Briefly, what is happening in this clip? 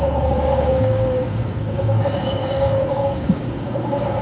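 A steady, high-pitched insect chorus.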